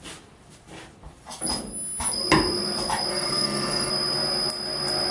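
Benchtop Uzor-N1 cold-forging machine starting up about one and a half seconds in and running steadily with a high-pitched whine from its motor drive, turning the scroll die to wind a clamped steel bar into a scroll. A sharp click comes shortly after it starts.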